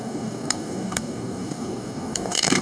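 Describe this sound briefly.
A small screwdriver turning a screw through a 3D-printer hotend's heat block into the heat sink's threads.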